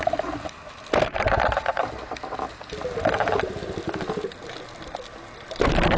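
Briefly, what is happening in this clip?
Underwater sound picked up by a camera on a speargun.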